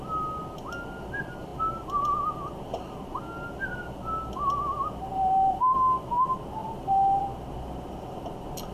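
A man whistling a wandering tune: a run of held notes stepping up and then down, with a couple of quick warbling trills in the middle, trailing off about seven seconds in.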